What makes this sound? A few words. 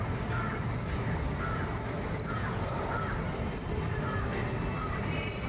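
insect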